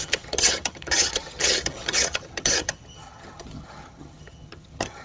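Socket ratchet clicking as it snugs a 10 mm headlight mounting screw: a run of short ratchet strokes over the first three seconds, then one sharp click near the end.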